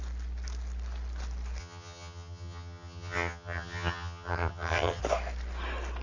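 Plastic-gloved hands pulling cut string netting off a saucy braised pork knuckle: short, irregular wet handling and rustling noises in the second half, over a steady low electrical hum.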